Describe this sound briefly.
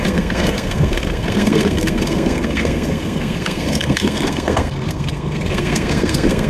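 2015 Giant Trance II full-suspension mountain bike ridden over a dirt singletrack: a steady rush of tyre noise with frequent sharp rattles and knocks from the bike over bumps.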